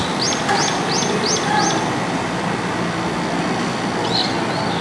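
Bird chirps: a quick run of about five high chirps early on and two more near the end, over the low steady hum of a Seibu 10000 series Red Arrow train standing at the platform.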